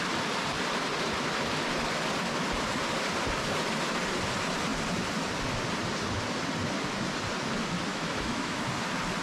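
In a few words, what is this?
running water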